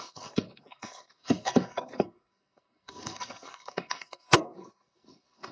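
A cardboard box of trading cards is handled and turned over in the hands: rustling and light knocks come in short clusters with brief pauses, and a sharp click about four and a half seconds in.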